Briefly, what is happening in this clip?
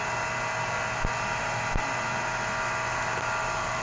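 Steady electrical hum with several fixed tones, broken by a handful of sharp clicks.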